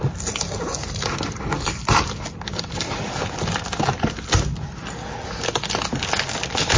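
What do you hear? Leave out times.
Clear plastic packing bags crinkling as hands handle them, with sticky tape being peeled off a small bagged part. Irregular crackling with a few sharper snaps.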